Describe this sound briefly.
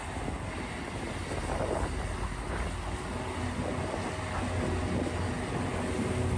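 Large hydraulic excavator working: its diesel engine runs steadily, swelling and easing as it takes load, with occasional metallic knocks.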